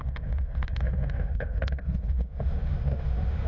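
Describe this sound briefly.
Aerotow takeoff of a hang glider: a loud, steady rumble of wind and rolling as the wheeled launch cart is towed across grass and the glider climbs out.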